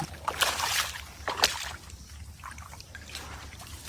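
Shallow paddy water splashing and sloshing as an eel thrashing on a multi-pronged fishing spear is lifted out of it: several short splashes in the first two seconds, then quieter trickling.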